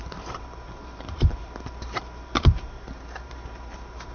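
Stiff foil trading cards being handled and shuffled in the hands: scattered light clicks and taps of card edges, with two louder dull knocks near the middle.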